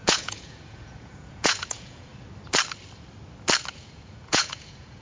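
A KWC CO2 blowback Desert Eagle airsoft pistol fired semi-automatically six times, about one shot a second, each sharp crack followed by a quick lighter click. Its CO2 cartridge is starting to run low.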